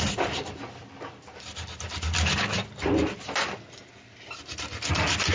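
Large kitchen knife cutting crosswise through a striped bass's body and backbone into steaks on a plastic cutting board: several separate cutting strokes, the sharpest about three and a half seconds in.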